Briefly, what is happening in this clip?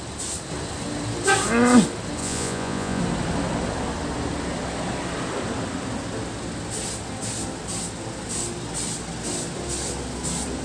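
Compressed-air paint spray gun hissing in many short bursts as paint is sprayed onto motorcycle parts, over a low hum.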